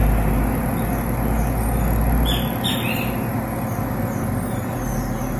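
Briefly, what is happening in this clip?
Low rumble over a steady hiss of background noise.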